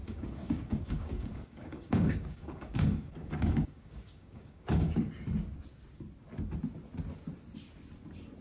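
Bodies rolling and landing on foam tatami mats: a series of dull thuds, four loud ones between about two and five seconds in, with lighter thumps and shuffling around them.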